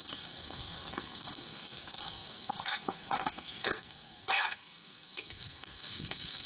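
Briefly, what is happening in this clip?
Chopped small onions and green chillies sizzling in hot oil in a clay pot, with a steady hiss. A metal spoon stirs them, making repeated sharp scrapes and clicks against the pot.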